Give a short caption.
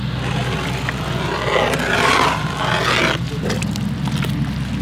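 Hot liquid sloshing and splashing in a large metal cooking pot as it is scooped out with an aluminium mug and poured, in two bouts with a few knocks of metal, over a steady low hum.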